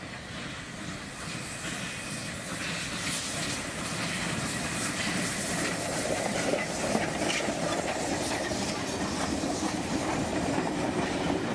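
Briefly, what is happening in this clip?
South Maitland Railways 10 class steam locomotives passing with a train of passenger carriages, the wheels clattering over the rail joints.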